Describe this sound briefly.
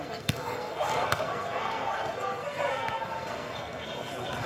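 A basketball bouncing on a gym's hardwood floor during a game, with a few sharp bounces standing out. Indistinct voices of players and spectators run through it.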